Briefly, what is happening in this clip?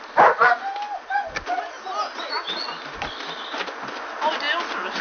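A dog barking now and then.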